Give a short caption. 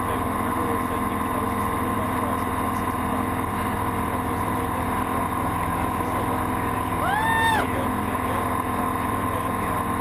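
Light single-engine airplane's engine and propeller droning steadily in the cockpit through the takeoff roll and climb.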